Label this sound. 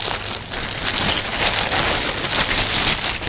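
plastic bag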